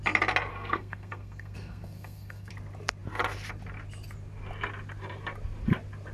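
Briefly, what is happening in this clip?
Steel ball rolling, clicking and rattling along the plastic tracks inside a Perplexus Rebel maze sphere as it is turned in the hands: irregular sharp clicks and short rattles, with plastic handling noise.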